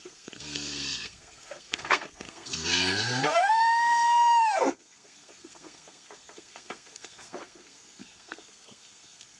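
A calf mooing twice: a short low call about half a second in, then a longer call that rises in pitch and holds a high note before cutting off suddenly about four and a half seconds in.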